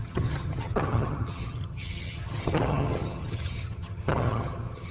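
Heavy thuds of blows in a film fight scene: four strikes a second or two apart, over a steady low rumble.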